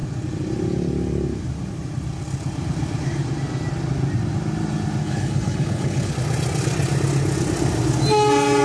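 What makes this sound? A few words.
train horn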